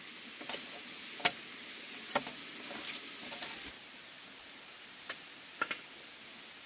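A series of irregular sharp knocks and taps, about eight in all, the loudest about one and a half seconds in. A thin steady high-pitched tone starts about halfway through.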